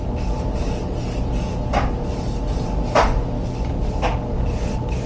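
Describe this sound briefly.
Aerosol can of Rust-Oleum filler primer hissing as primer is sprayed in many short bursts, over a steady low hum.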